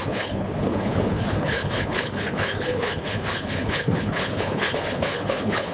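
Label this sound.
hand saw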